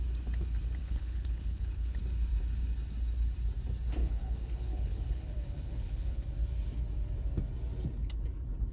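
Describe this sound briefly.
A car driving slowly, heard from inside the cabin: a steady low rumble of engine and road noise.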